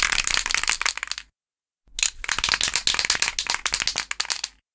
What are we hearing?
Spray Paint Shake
Multiple shaking spray paint can with rattle
spray-can, paint, can, spray, shake, shaking, aerosol, SprayPaint, rattle, spraycan